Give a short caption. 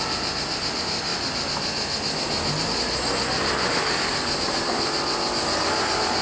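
Cicadas buzzing in the trees in one steady, unbroken high-pitched drone.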